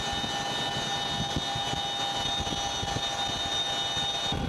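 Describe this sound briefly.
CH-47 Chinook heavy-lift helicopter in flight, heard from on board: a steady turbine whine of several high tones.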